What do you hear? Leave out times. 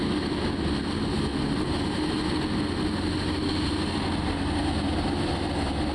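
Griffon 12000TD hovercraft running on its landing pad, engines, lift fans and twin ducted propellers all turning: a loud, steady drone with a constant propeller hum over a deep rumble.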